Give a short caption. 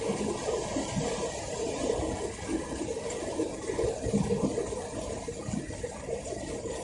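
Steady rushing road and wind noise from a moving car.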